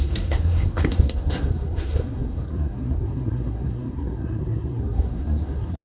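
A steady low rumble with several sharp clicks in the first two seconds, like a handheld phone being moved; the sound cuts off abruptly near the end.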